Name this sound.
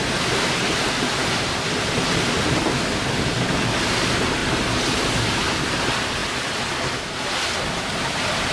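wind and waves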